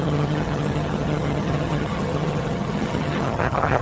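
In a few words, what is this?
van engine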